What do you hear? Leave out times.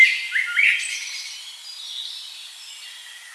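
Songbirds chirping and singing in short bursts of quick rising and falling notes, with brief pauses between phrases.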